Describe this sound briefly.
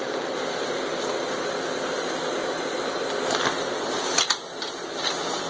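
Airblown inflatable's electric blower fan running steadily as the inflatable fills with air. A few sharp clicks and knocks sound over it.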